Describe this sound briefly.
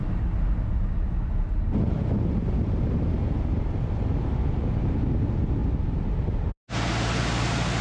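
Tandem grain truck's engine running steadily while driving, a low rumble.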